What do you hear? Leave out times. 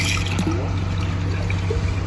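Water trickling and pouring over a steady low hum.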